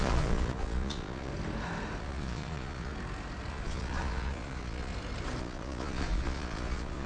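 Steady wind rumble on the microphone and tyre and road noise from an electric-assist bicycle being ridden along city streets.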